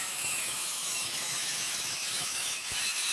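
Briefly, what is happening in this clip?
Angle grinder's abrasive disc cutting into stainless steel square pipe.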